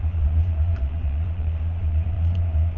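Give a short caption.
Class 43 HST (Intercity 125) train running: a steady low rumble of wheels on track.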